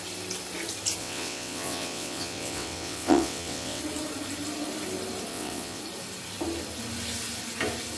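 Wooden spoon stirring split chickpeas through a pot of simmering tomato water: the liquid sloshing and bubbling, with a single sharp knock about three and a half seconds in and a couple of lighter ones near the end.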